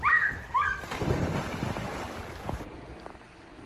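Two short high-pitched squeals as someone goes down a plastic pool slide, then a splash into the pool about a second in, with water noise for under two seconds that cuts off abruptly to quiet room tone.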